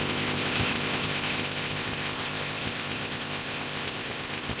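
Hail and rain pelting a moving vehicle, heard from inside the cab: a dense, steady clatter of small hits on the roof and windshield over the low hum of the engine.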